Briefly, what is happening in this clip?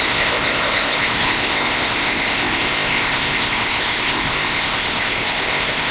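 Band sawmill running steadily, its blade cutting lengthwise through a large log, with a steady high whine over the noise.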